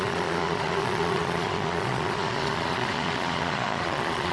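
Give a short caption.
Diesel-electric rail motor DERM 58RM moving slowly.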